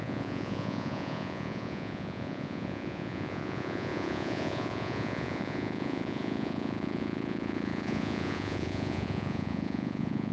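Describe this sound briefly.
Busy city street traffic.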